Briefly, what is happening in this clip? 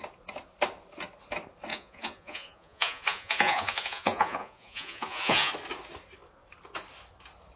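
Irregular clicks, taps and knocks of plastic parts and tools being handled as an HP LaserJet 1020 printer is taken apart, with a few short scraping sounds.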